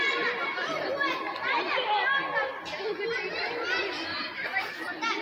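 Children playing: many overlapping children's voices chattering and calling out together, with no single voice standing out.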